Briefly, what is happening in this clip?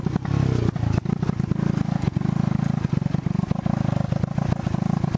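Small off-road vehicle engine running steadily while riding a bumpy dirt trail, with knocks and rattles from the bumps.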